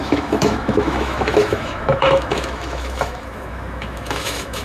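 Handling noise from a beauty subscription box and its packaging: light clicks, taps and soft rustling, busiest in the first two and a half seconds and fainter after that.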